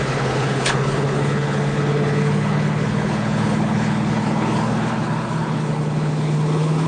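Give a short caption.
Crate Hemi V8 of a 1965 Dodge Coronet heard from inside the cabin while driving.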